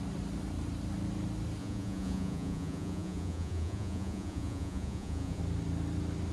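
Steady city-street background: a low hum of traffic engines and building machinery under an even hiss, with no distinct events.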